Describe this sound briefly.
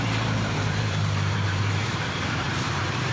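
Steady road-traffic noise from passing vehicles.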